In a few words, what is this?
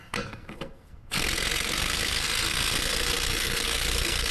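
impact wrench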